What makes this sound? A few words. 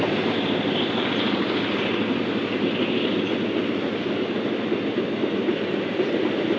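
steam train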